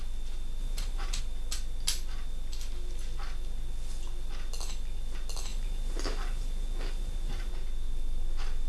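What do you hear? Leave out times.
A metal spoon clinking against a bowl of cereal in irregular clinks, over a loud, steady low drone and a thin, steady high tone.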